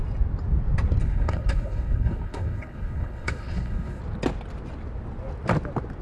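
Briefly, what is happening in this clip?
Scattered sharp knocks and clicks at irregular intervals.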